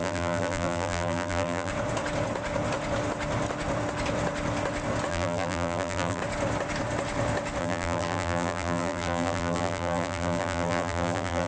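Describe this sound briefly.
Old Ruston Hornsby horizontal diesel engine running steadily, with a fast, even mechanical clatter from its moving parts and a steady hum.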